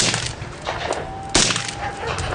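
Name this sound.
rifle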